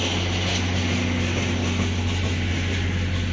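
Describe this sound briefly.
Passenger train passing at track side.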